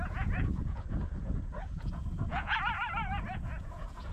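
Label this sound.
coyote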